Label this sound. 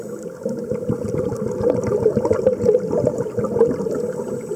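scuba bubbles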